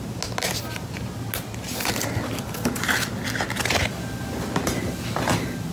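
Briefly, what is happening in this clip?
Trading-card packaging being handled close up: plastic wrap crinkling and tearing in irregular rustles and sharp clicks.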